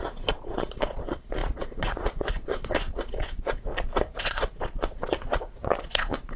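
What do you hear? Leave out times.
Biting and chewing of cream puffs with a crumbly sugar topping: a dense, continuous run of small crunches and mouth clicks.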